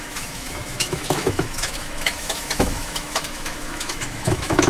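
Light clicks, knocks and rattles of a caravan fridge and the food containers in it being handled, with louder thumps near the end as the fridge door is swung shut.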